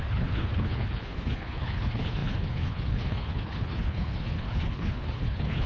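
Wind buffeting the camera microphone: a loud, steady, low rumbling noise that flutters in strength.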